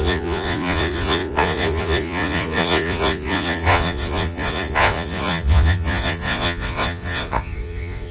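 Stone pestle grinding garlic in a stone mortar (cobek): a gritty rubbing and scraping of stone on stone, with three sharp knocks about one and a half, four and a half and seven and a half seconds in. The grinding eases off near the end.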